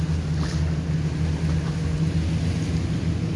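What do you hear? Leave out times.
Steady low drone of many motorboat engines cruising past on the lake, with waves on the water.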